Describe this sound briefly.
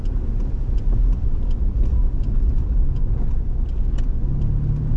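Car heard from a dash camera, driving slowly on a narrow forest road: a steady engine hum that rises and falls in pitch.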